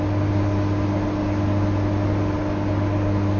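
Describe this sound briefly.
Steady running hum inside the carriage of a Transperth A-series electric multiple unit moving slowly: a constant electrical drone with several fixed tones over an even rumble of the train on the track.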